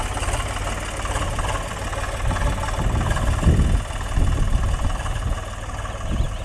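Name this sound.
tractor engine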